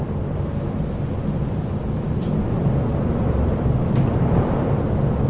Lihuania, Utena, storm behind the balcony window
night. I awoke. there was snowy storm outside